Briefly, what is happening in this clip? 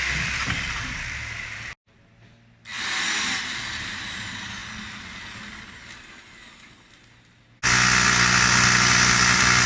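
Large corded hammer drill with a long masonry bit boring into a concrete balcony slab. These are the first holes drilled before the concrete is broken out.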